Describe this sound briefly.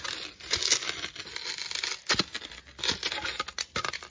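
Foam board being cut: a run of irregular cutting strokes with short pauses between them.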